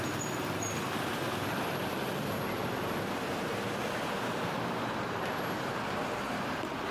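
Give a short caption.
Steady street traffic noise, a continuous wash of passing cars.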